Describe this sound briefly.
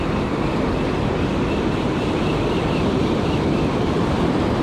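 Strong wind rushing over the microphone, with waves breaking and washing up the beach.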